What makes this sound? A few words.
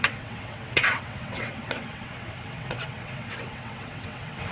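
spoon stirring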